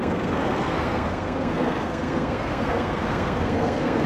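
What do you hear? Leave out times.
Jet airliner in flight, a loud, steady rush of engine noise, mixed with road traffic.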